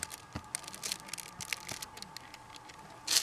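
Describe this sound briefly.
Resin diamond-painting drills being pressed onto the canvas with a wax-loaded multi-placer pen: scattered small clicks and taps.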